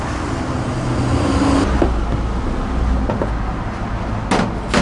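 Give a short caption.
Kitchen background of a street-snack shop: a steady low rumble and hum under soft rustling as gloved hands toss squid and other pieces in a tub of flour.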